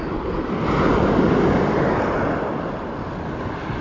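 Wind buffeting the microphone over waves washing onto a shingle shore. The noise swells about a second in and eases off again.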